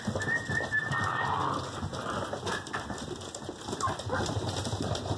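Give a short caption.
Rottweiler–Newfoundland cross puppies' paws and claws clicking and scrabbling on a wood floor as the litter crowds about.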